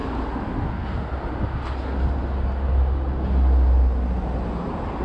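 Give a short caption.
Street traffic: cars driving past close by on a narrow town street.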